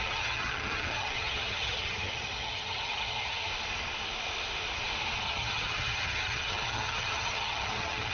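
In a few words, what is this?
wind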